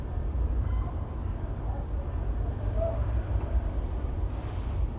Sint-Jans-Molenbeek, Belgium - Verheyden walk3 quiet corner opposite ChiShaSahara bar
At this point in the corner of 2 walls the sounds of the busy Weststation are no longer distinguishable from the general Brussels background. Here the soundscape is quiet, only a few passing cars and a crow circling.
Anderlecht, Belgium, October 2016